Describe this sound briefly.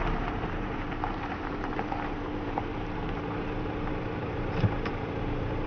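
A Kia compact coupe rolling slowly across loose gravel: a steady engine hum with scattered crisp ticks of gravel under the tyres.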